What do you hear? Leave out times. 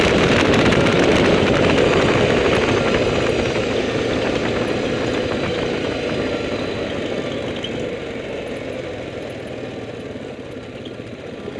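Yamaha ATV engine running under way.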